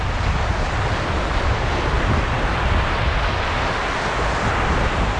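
Wind buffeting the microphone over the steady wash of surf.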